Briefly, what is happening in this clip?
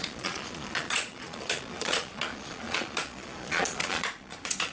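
Cardboard toy box being handled and opened by a child's hands: irregular scraping, tapping and crinkling of the cardboard, with sharper clicks scattered throughout.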